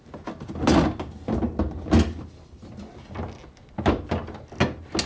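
Whirlpool refrigerator's plastic bottom freezer drawer being set onto its metal drawer slides and pushed in: a series of separate plastic knocks and clacks, the loudest about a second in and two close together near the end.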